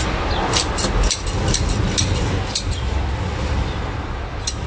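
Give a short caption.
Scattered sharp snips and snaps as young chili leaves and shoot tips are cut off the plants, coming in irregular clusters.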